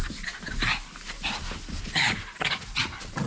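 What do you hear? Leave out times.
Small long-haired dog panting and making short vocal sounds in excited play, amid knocks and rustling from the camera being handled and set down on the floor.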